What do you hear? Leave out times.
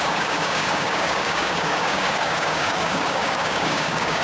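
Torrential downpour in a violent storm: a dense, steady hiss of rain pelting down without letup.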